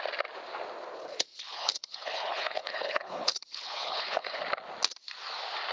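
Handling noise on a rifle-mounted night-vision scope: surges of rustling, each about a second long, broken by several sharp clicks.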